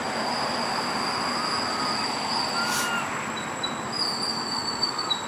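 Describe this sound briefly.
Short, high, rising chirp-like animal calls repeated at irregular intervals, over a thin steady high-pitched whine.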